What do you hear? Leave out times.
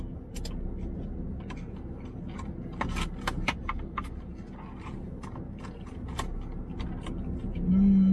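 Chewing on a bite of sushi, with scattered small clicks from the mouth and the plastic takeout tray, over a steady low hum in a car cabin.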